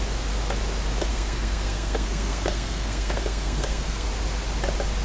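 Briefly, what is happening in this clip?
Scattered faint computer mouse clicks over steady background hiss and low hum, as the mouse drags to resize a chart on screen.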